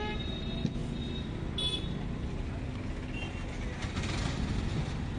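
Busy street-market ambience: a steady rumble of traffic and crowd, with a short vehicle horn toot about a second in.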